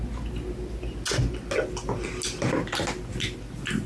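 Soft clicks and wet mouth noises of someone chewing a bite of cheese, starting about a second in and coming irregularly, the first one the loudest.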